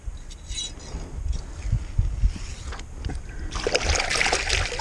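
Hands splashing and sloshing in shallow, muddy water, starting suddenly about three and a half seconds in and continuing busily, over a low rumble.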